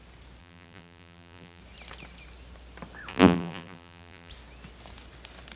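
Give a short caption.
Wooden cabin door with a slide bolt.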